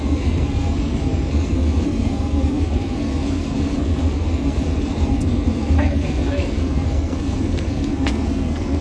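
Steady low engine and tyre rumble inside a van's cabin at highway speed, with a brief vocal sound about five and a half seconds in.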